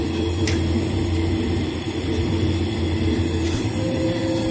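A steady mechanical hum with a few fixed low tones, and two faint clicks, one about a second in and one near the end.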